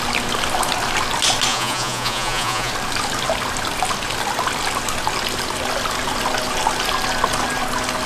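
Water trickling and pouring steadily, with many small splashes and drips.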